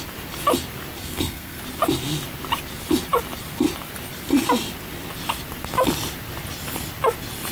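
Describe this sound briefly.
Newborn Tibetan Terrier puppies squeaking and whimpering while they nurse.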